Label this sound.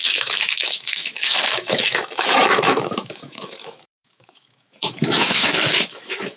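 wrapper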